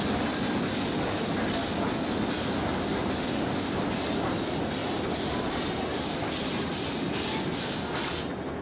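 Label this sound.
steam train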